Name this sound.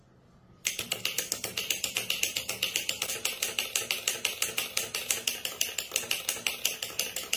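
toy motors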